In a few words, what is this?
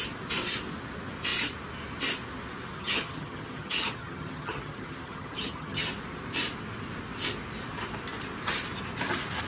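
spray can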